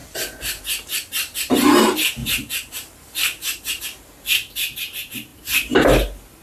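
Vegetables being prepared by hand: a carrot scraped with short, rasping strokes a few times a second, with a knife cutting on the table and a louder knock about six seconds in.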